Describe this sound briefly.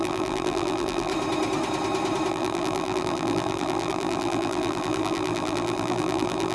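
CNY E960 computerized sewing machine stitching a buttonhole in its automatic buttonhole mode.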